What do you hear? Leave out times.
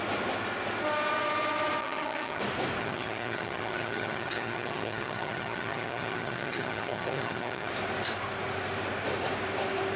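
Interior running noise of a diesel railcar under way, with the clickety-clack of wheels over rail joints.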